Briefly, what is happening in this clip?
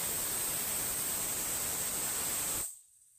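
Pressure cooker whistle.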